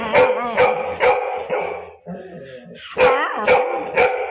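Golden retriever barking: a string of short barks, each rising and falling in pitch, in two runs with a quieter lull in the middle.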